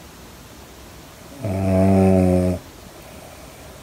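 A sleeping pug snores once, a single steady-pitched snore about a second long, starting about one and a half seconds in.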